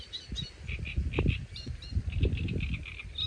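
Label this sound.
birds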